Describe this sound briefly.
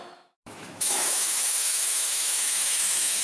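Lupato Drago chiselling head on a bridge saw working a wet stone slab.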